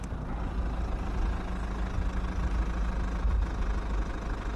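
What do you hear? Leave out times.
Engine running steadily with a deep, even rumble.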